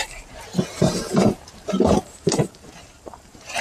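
A few faint, scattered knocks and shuffles of handling as a part is put aside, with near silence between them.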